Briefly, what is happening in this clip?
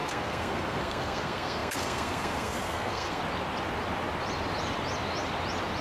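Outdoor nature ambience: a steady rushing hiss.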